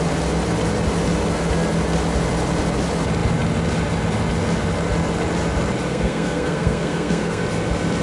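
Treadmill motor and belt running steadily, with a large LEGO car model's rubber tyres spinning on the moving belt while the car is held back by a string. A thin high whine comes in a little after halfway.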